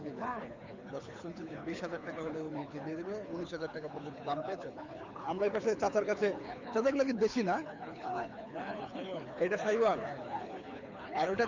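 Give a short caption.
Speech only: several men talking over one another in a crowd.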